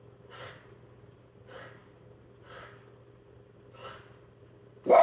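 A dog breathing in short, faint huffs about once a second, then letting out a loud bark about five seconds in.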